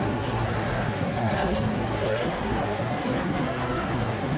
Transit Village, Boulder, CO, USA - WholeFood
1 February, 20:00